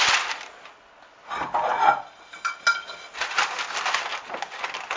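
Baking paper crinkling as it is laid over a cake, then a ceramic plate set down on top of it with a light clink, followed by small knocks and scraping as the plate is shifted on the paper.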